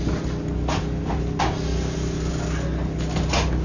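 A few light knocks and scrapes of a clear plastic storage tote being picked up and handled, the loudest near the end, over a steady low hum.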